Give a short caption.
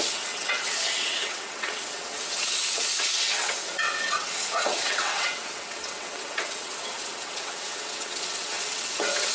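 Masala frying in oil in a nonstick kadhai, sizzling as chicken pieces are stirred through it with a wooden spatula. The sizzle swells and fades with the stirring.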